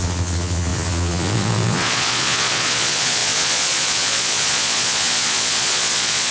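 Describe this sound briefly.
ProCharger-supercharged Noonan 565ci Hemi V8 in a drag Camaro running on a hub dyno: held at a steady engine speed with a couple of short rises.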